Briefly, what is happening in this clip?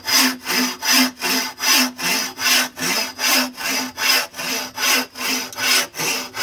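Chickens clucking with chicks cheeping in rapid high peeps.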